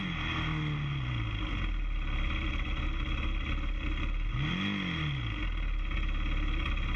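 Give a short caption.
ATV engine revving up and down over and over as the throttle is worked on the trail, its pitch rising and falling.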